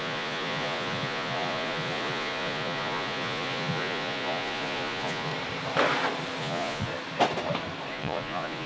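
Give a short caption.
Steady hum and hiss of room air-handling and equipment cooling fans.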